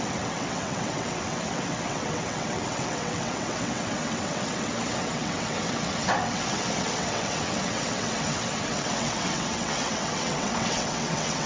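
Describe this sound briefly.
Steady loud hissing background noise.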